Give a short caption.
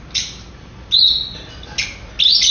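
A pair of peach-faced lovebirds (lutino, yellow with peach faces) chirping and calling in shrill, rapid bursts, one cluster after another with short pauses between.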